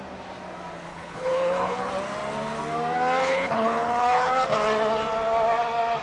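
Formula 1 car's Renault 1.6-litre turbocharged V6 accelerating, getting much louder about one and a half seconds in. Its note climbs steadily and drops twice in quick succession with upshifts, then fades near the end.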